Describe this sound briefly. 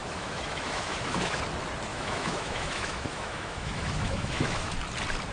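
Steady rush of heavy rain and falling water.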